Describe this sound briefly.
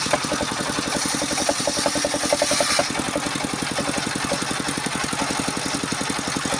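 Diesel engine running steadily, driving a large circular saw blade that rips through a waru log.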